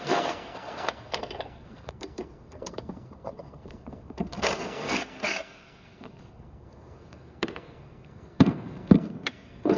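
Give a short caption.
Cordless power tool running in short bursts as it spins off the two 12 mm nuts holding a clutch master cylinder to a car's firewall, with sharp clicks and clacks of the tool, nuts and metal bracket being handled.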